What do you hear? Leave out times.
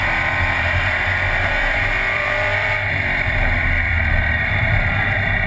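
A stock race car's engine heard from inside the cockpit, loud and continuous.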